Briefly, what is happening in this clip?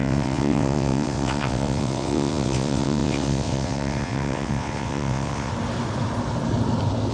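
Outdoor wind rumbling on the microphone.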